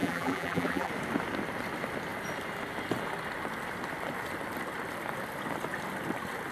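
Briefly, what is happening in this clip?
Steady rain falling on an umbrella canopy overhead, with many small drop hits over an even hiss of rain and running floodwater.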